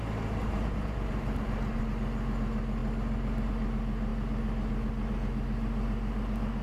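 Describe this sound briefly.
Fuso self-loader truck's diesel engine running on the road, heard from inside the cab.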